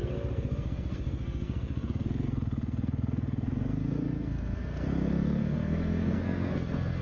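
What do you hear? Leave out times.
1981 Kawasaki KE175 motorcycle's single-cylinder two-stroke engine running, its pitch rising and falling with the throttle.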